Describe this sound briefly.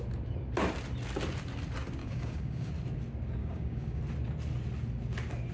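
Scissors cutting through plastic packing straps.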